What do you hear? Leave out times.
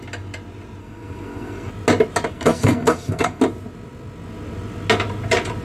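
Kitchen handling sounds: clusters of sharp clinks and knocks of utensils and dishes against a steel pressure cooker, over a steady background hum.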